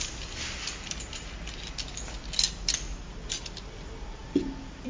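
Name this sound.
laminating machine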